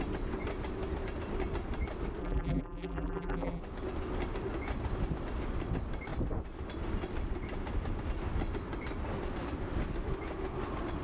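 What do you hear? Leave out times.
Freight cars of a passing train rolling over jointed rail: a steady rumble with the clickety-clack of wheels striking the rail joints. Tank cars pass first.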